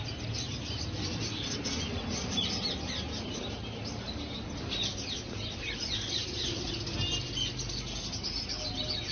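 Many small caged birds chirping and twittering at once, a dense chatter of short high calls, over a steady low hum.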